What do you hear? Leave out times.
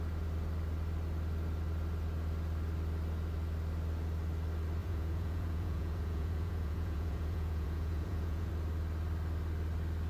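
Steady drone of a Robin DR400 light aircraft's piston engine and propeller in flight, heard from inside the cabin.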